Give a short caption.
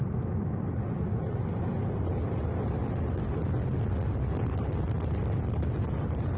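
Continuous low rumble with crackle from the Antares rocket's failed launch and fireball explosion.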